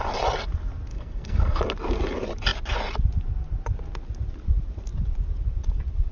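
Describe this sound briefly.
A metal ladle stirring and scraping around a large aluminium cooking pot of thick stew.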